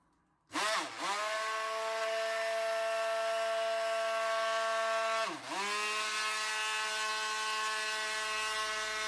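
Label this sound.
blender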